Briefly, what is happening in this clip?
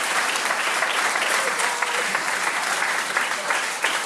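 Audience applauding steadily.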